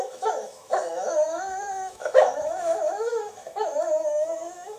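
A dog whining and howling: about four long cries whose pitch wavers up and down, with short breaks between them.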